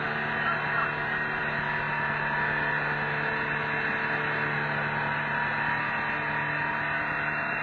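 Boat engine running at a steady speed, a constant drone with wind and water rushing past the open boat.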